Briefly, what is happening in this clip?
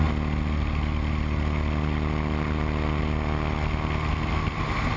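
Great Lakes 2T-1A-2 biplane's four-cylinder Lycoming engine and propeller droning steadily in flight, with wind rushing over the aircraft-mounted microphone.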